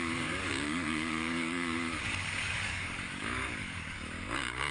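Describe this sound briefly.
Motocross bike engine being ridden hard, its pitch climbing and dropping over and over as the throttle opens and closes, heard from the rider's helmet camera.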